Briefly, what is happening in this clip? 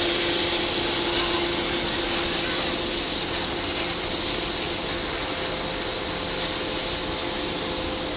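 Steady machine noise: a constant high hiss with a low, even hum underneath, from ski-field machinery running without a break.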